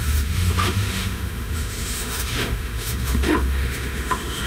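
A marking tool scratching faintly on a thin steel strip in a few short strokes as a cutting line is traced onto it.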